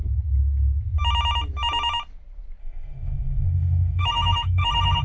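Telephone ringing twice with a double ring, two short bursts per ring, over a low steady hum.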